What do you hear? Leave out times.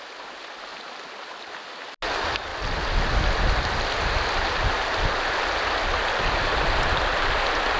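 Shallow mountain stream rushing over stones, with a low rumble of wind on the microphone at times.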